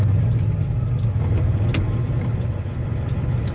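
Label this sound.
truck engine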